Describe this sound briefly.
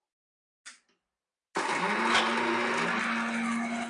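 Three short knocks as the small steel jar of a mixer grinder is settled on its base.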